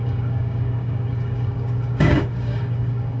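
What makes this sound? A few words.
pot lid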